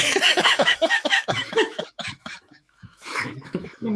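Men laughing hard, a run of quick, hoarse bursts through the first two seconds, then scattered chuckles and a breathy exhale near the end.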